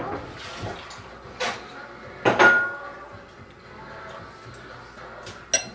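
Dishes and cutlery knocking and clinking: a few separate sharp knocks, the loudest about two and a half seconds in with a brief ring, and a bright ringing clink near the end.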